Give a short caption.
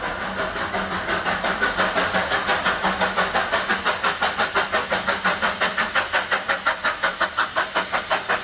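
Narrow-gauge steam tank locomotive Lyd working hard on the approach, its exhaust beating in a fast, even rhythm that grows louder as it nears.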